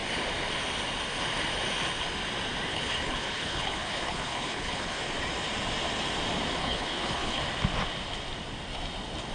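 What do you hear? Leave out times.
Small sea waves breaking and washing up a sandy shore in a steady surf wash.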